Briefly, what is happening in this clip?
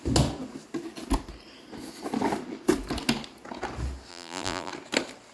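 Handling noise from Hot Wheels packaging: clicks, knocks and rustling of blister cards and cardboard being handled and set down.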